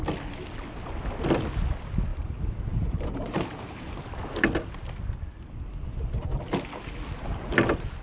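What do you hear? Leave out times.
Rowing eight paddling at an easy, steady rate.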